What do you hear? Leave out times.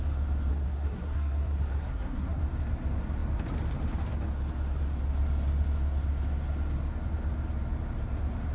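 A 2004 Blue Bird 3800 school bus running down the road, heard from inside the cab: the DT466E diesel engine's steady low drone with road noise.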